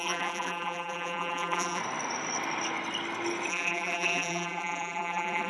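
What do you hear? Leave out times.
Steady mechanical running of radio-controlled model vehicles working a dirt arena, with faint thin whines, over the even background noise of a busy exhibition hall.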